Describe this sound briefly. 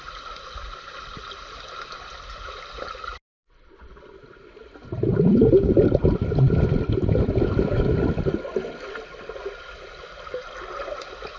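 Swimming-pool water heard underwater.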